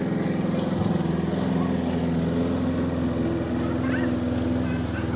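Walk-behind petrol lawn mower engine running steadily at constant speed.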